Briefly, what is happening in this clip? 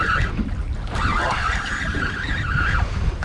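Spinning fishing reel being cranked in two spells, a rough whirring as line is wound in, over wind buffeting the microphone on an open boat.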